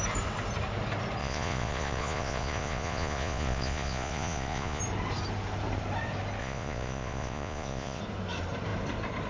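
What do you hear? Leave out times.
Heavy earthmoving machinery at work.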